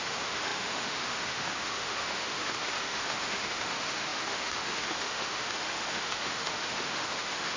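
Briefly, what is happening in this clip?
Steady recorded rain: an even, unbroken hiss of falling rain, used as the masking layer of a subliminal affirmation track.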